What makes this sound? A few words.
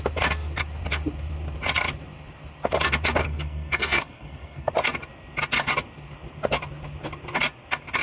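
metal tools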